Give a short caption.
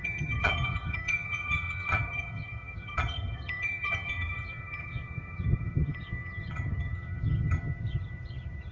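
Metal tube wind chimes stirred by the breeze.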